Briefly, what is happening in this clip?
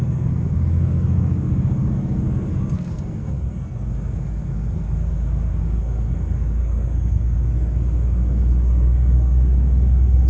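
DAF XF106 truck engine and road noise heard from inside the cab while driving: a steady low drone.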